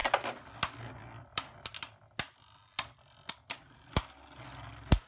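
Two Beyblade Burst spinning tops, Twin Nemesis and Kinetic Satomb, colliding again and again in a plastic stadium. Their impacts make sharp, irregular clacks, about fifteen of them, two or three a second. At times a low whir from the tops spinning on the stadium floor runs between the clacks.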